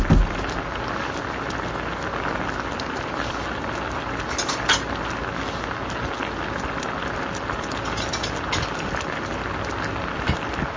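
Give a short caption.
Chicken adobo in dark sauce boiling in a stainless steel pot: a steady bubbling with scattered sharp pops.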